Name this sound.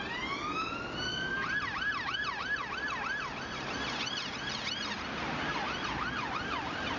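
police siren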